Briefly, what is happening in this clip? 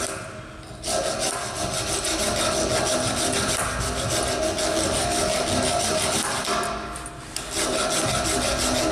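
A bastard-cut rat-tail hand file rasping back and forth on soft pot metal clamped in a vise, in steady strokes.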